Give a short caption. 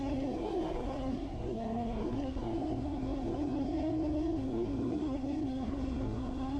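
Honda S2000's four-cylinder engine, heard from inside the cabin, driven hard on track: its note climbs steeply through the revs, drops sharply at each gear change, and climbs again, several times over.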